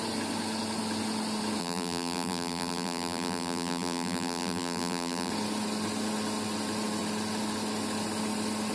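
Preethi mixer grinder's motor running steadily with a constant hum, its steel jar grinding soaked chana dal and toor dal.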